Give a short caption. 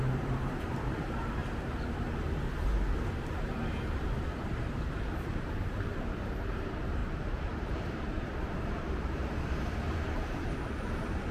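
Steady low rumble of vehicles, the kind heard from traffic.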